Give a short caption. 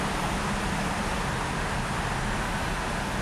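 Car horns tooting in a road tunnel, several short honks from different cars over a steady roar of traffic and tyre noise.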